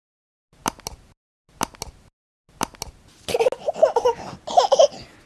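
Three quick mouse double-clicks, about a second apart, then a small child laughing for about two seconds.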